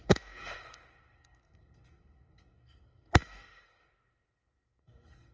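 Two shotgun shots about three seconds apart, each a sharp report followed by a short echo fading over about half a second.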